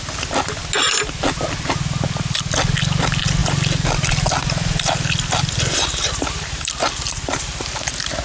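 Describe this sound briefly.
Close-miked chewing of crunchy pounded cucumber salad, with a dense run of wet clicks, crunches and mouth smacks. Under it runs a steady low rumble of wind on the microphone.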